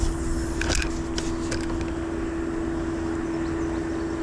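Steady hum of a small electric motor over a low rumble. A few clicks and knocks sound in the first two seconds, the sharpest about a second in.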